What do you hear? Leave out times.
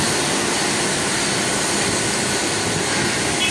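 Steady mechanical rumble and noise of a large shipyard gantry crane working as it lowers a hull block into a drydock.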